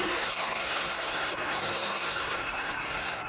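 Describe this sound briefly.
Huina 1594 remote-control excavator's small electric motors and gears whining as it works.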